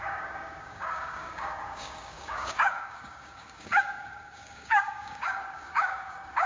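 A squirrel dog barking steadily, about a dozen barks at roughly one a second. The first few are longer and drawn out; the later ones are sharper, each snapping down in pitch and then holding. It is the steady bark of a dog that has treed a squirrel.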